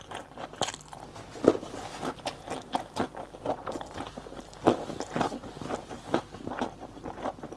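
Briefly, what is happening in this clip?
Person biting and chewing crunchy fried food close to a clip-on microphone: a steady run of sharp crunches with chewing between them.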